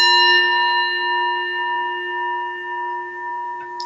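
A bell struck once, then ringing on with several clear tones that slowly fade.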